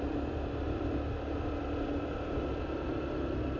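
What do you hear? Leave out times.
Small motor scooter of up to 125 cc riding, its engine mixed with wind rushing over the microphone.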